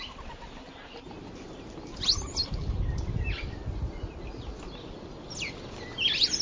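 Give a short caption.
Small garden birds giving short, high chirps at scattered moments, some in quick little runs, with the wing-fluttering splashes of a streaky-headed canary bathing in a shallow birdbath.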